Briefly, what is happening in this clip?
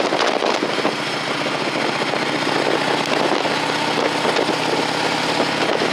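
Wind buffeting the microphone of a moving Harley-Davidson motorcycle, loud and crackling, with the engine running underneath.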